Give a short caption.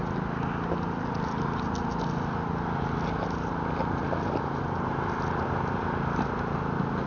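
Steady hum of rooftop ventilation fans running, a drone with several fixed pitches over an airy hiss, with a few light knocks scattered through it.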